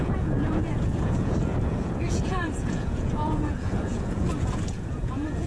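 Wind buffeting the microphone on an open boat, a steady low rumble, with short snatches of a woman's voice breaking in now and then.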